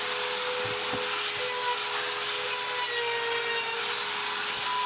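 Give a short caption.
Compact trim router running with a steady high whine as its bit cuts along the edge of a solid cedar board.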